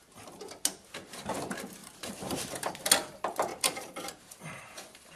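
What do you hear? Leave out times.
A large screwdriver scraping and clicking against metal as it pries a handbrake caliper spring out, in irregular scrapes and several sharp metallic clicks.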